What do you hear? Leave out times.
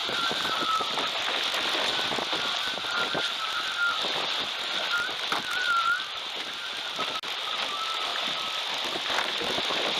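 A-Class catamaran sailing fast, flying on its foils: a steady rush of water and spray against the hulls with wind buffeting the camera microphone and many short slaps. A thin wavering high whistle comes and goes several times.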